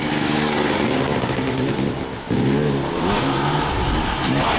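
Enduro dirt bike engines revving hard in bursts as the bikes struggle for grip on a steep, slippery mud bank, with a brief dip about halfway and a sharp rise in revs near the end.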